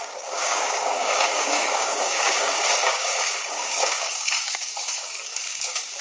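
African elephants drinking at a waterhole: irregular sloshing and splashing of water, heaviest in the first half.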